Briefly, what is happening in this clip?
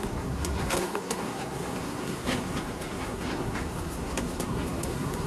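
Cab noise of a Volvo VM truck driving on a rough dirt road.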